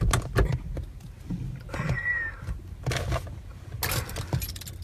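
Rustling, light clicks and rattles of small objects being handled inside a car, with a brief squeak about two seconds in and louder rustling near the end.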